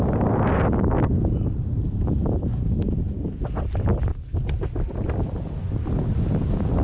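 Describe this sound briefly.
Wind buffeting a helmet-mounted camera's microphone while riding downhill at speed, a steady loud rumble. Mixed in is the hiss of edges scraping over packed snow, swelling and fading with the turns.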